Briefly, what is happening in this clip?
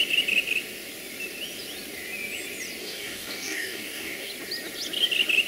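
Small songbirds calling and singing in a spring forest: many short chirps and phrases over a faint steady hiss.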